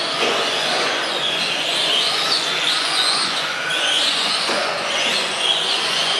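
Several electric RC Euro race trucks running laps together: high-pitched motor and gear whines rising and falling as they accelerate and slow, over a steady hiss.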